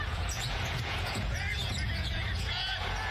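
Basketball broadcast sound: a basketball dribbling on a hardwood court, with short sneaker squeaks, over steady arena crowd noise.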